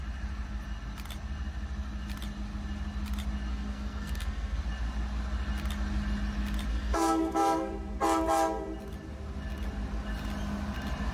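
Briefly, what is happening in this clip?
Diesel passenger train approaching, led by a Reading and Northern EMD F-unit locomotive: a steady low engine rumble grows louder as it nears.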